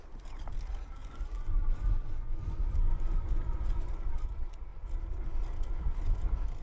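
Wind rumbling on the microphone of a moving fat-tire e-bike, with a faint steady whine from its Bafang mid-drive geared motor from about a second in until near the end.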